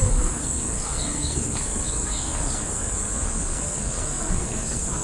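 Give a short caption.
Insects shrilling steadily at a high pitch.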